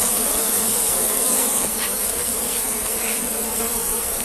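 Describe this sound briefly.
A swarm of honey bees buzzing in a dense, steady hum over the opened log hive and its exposed comb, with a steady high hiss above it.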